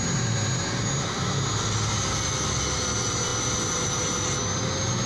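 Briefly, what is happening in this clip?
Electric angle grinder with an abrasive disc running steadily with a whining motor, grinding down the weld on a stainless steel pipe elbow.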